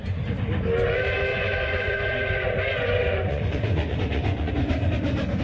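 A train's whistle blows from about half a second in, for roughly two and a half seconds, over the steady rumble and rhythmic clickety-clack of the train running on the rails.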